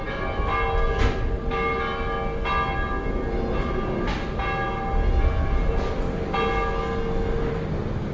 Rome, Trastevere - narrow streets
(binaural recording)
walking around narrow streets and old tenement in Trastevere district. calm Sunday morning. rustle of water spring, church bells, residents conversations flowing out of the windows, roar of scooter elbowing its way through the streets.
Rome, Italy, 31 August 2014, 11:02